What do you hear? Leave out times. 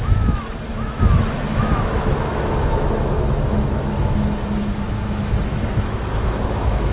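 Small waves washing onto a sandy beach, with wind buffeting the microphone as a steady rushing noise.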